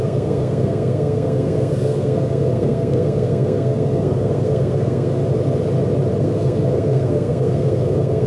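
A steady low rumble that holds unchanged, with no distinct events.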